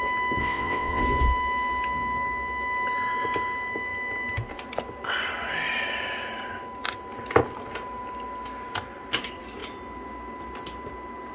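A steady 1 kHz test tone from a Tram D12 CB receiver as it demodulates a signal generator's carrier, modulated 30% at 1000 Hz, during receiver alignment. It is an annoying tone, and a fainter higher overtone drops out about four seconds in. Several sharp clicks come in the second half as the bench test gear is handled.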